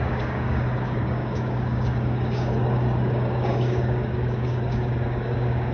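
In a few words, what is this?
traffic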